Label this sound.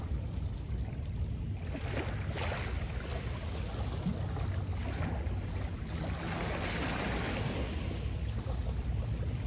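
lake waves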